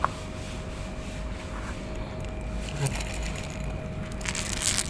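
Dry cat food rattling out of a metal canister onto a wooden board, loudest near the end, after a couple of light clicks.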